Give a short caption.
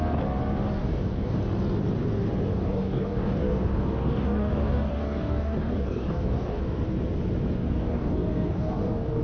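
Motorcycle engine running under way, its pitch rising several times as it accelerates, over a steady rushing noise from riding at speed.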